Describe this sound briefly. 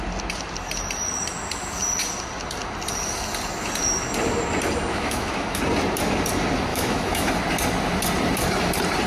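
Freight train with a pair of EMD GP38-2 diesel locomotives moving.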